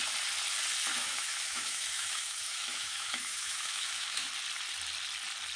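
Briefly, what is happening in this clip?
Browned onions and green chillies sizzling in hot oil in a metal pot, with a steady hiss, and a slotted metal spatula stirring and now and then clicking against the pan.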